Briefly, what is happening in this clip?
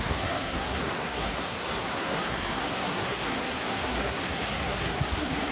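Close-up roar of a tall waterfall crashing into its rocky pool: a steady, even rush of falling water.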